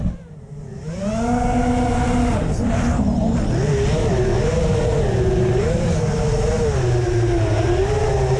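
FPV quadcopter's brushless motors and propellers whining. The sound drops off for about a second near the start as the throttle is cut in a dive, then climbs back and keeps rising and falling in pitch as the throttle changes.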